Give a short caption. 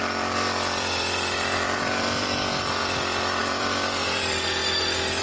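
Handlebar brush cutter running steadily as its blade cuts through tall grass, the engine pitch rising and falling again and again as it bites into the grass and clears it.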